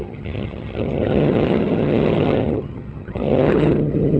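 Wind buffeting the microphone of a pole-mounted action camera in paraglider flight: a loud, rumbling rush that drops away briefly twice.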